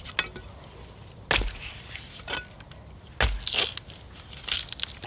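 Billhook chopping into the base of a thin tree stem: two sharp strikes about two seconds apart, with a few lighter knocks between.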